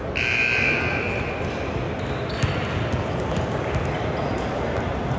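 Gym scoreboard buzzer sounding once for about a second and a half, followed by a few sharp thuds of a basketball bouncing on a hardwood floor over the chatter of an indoor gym.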